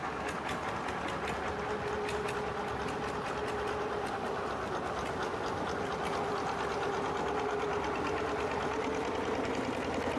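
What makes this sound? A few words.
boat engine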